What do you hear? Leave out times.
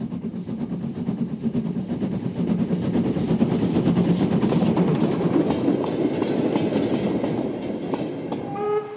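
Steam locomotive working past.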